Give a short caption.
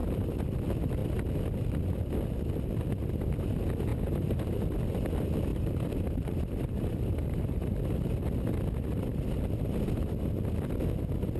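Steady rush of wind over the microphone mixed with the engine and tyre noise of a touring motorcycle cruising at highway speed; a low, even rumble with no changes.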